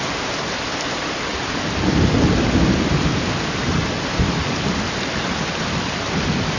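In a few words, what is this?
thunderstorm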